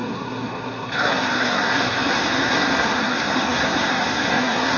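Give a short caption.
Vertical milling machine running with a steady motor hum.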